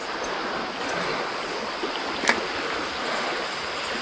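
Steady rushing of a small trout creek's flowing water, with one faint sharp click about two and a half seconds in.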